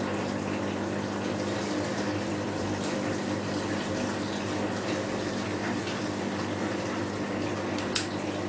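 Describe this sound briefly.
Front-loading washing machine tumbling a load of wet laundry in its drum, with a steady motor hum and water sloshing, in the cool-down after the main wash.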